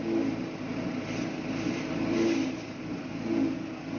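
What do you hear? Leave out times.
Engine-driven forage chopper for elephant grass running steadily with a low, pulsing engine hum.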